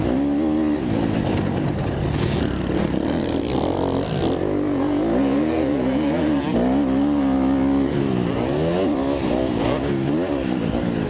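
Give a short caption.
Dirt bike engine heard from the bike itself while it is ridden around a motocross track, its pitch climbing and dropping again and again as the rider works the throttle through straights, jumps and corners, over steady wind and track noise.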